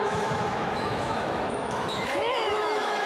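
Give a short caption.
Basketball game sounds on a wooden sports-hall court.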